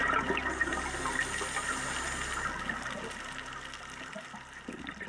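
Rushing, gurgling scuba exhaust bubbles recorded underwater, fading gradually toward the end.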